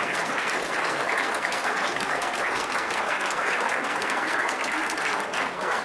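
A large crowd applauding, many hands clapping at once in a dense, steady patter.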